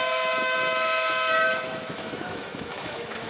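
Basketball scoreboard buzzer sounding one long steady horn tone, which stops about one and a half seconds in, marking the end of the quarter.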